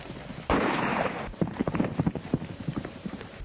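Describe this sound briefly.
Gunfire on an old film soundtrack.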